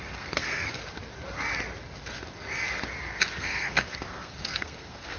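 A crow cawing repeatedly, a series of harsh caws about a second apart.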